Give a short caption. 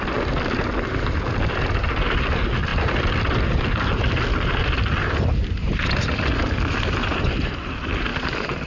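Wind rushing over the action camera's microphone while a YT Capra Core 1 MX full-suspension mountain bike rolls fast downhill, its tyres rumbling over dirt and gravel with a few sharp knocks from bumps.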